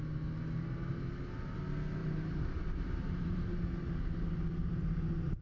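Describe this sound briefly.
Snowmobile engine running at speed along the trail, its pitch rising and falling with the throttle.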